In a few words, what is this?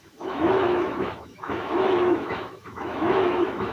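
washing machine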